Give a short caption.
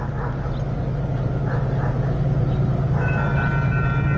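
Approaching freight train's diesel locomotives rumbling steadily, growing louder.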